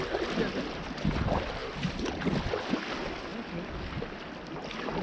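Steady rush of river current.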